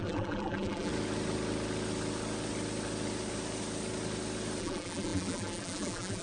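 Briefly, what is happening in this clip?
Pressure washer engine running steadily, with the continuous hiss of high-pressure water spraying from a 14-inch surface cleaner's spinning bar over concrete.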